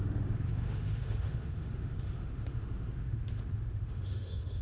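Motorbike engine idling close by: a steady low rumble, with a few light clicks in the second half.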